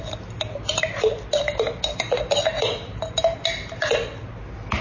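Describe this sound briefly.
A metal spoon scraping and clinking against a glass jar of sweet relish as it is scooped out, in irregular sharp clicks, some with a short ring.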